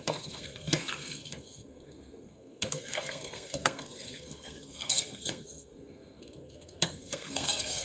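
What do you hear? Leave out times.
A metal ladle stirring rice and bean broth in a stainless steel saucepan, clinking and scraping irregularly against the pot's sides and bottom, with a few short pauses.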